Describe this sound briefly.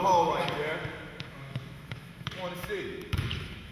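A basketball bouncing and being dribbled on a hardwood gym floor, with irregular sharp thumps, and people talking over it at times.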